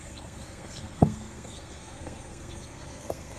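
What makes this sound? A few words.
insects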